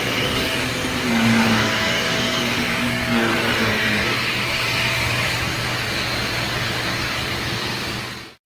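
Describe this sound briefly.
Cordless stick vacuum running on carpet.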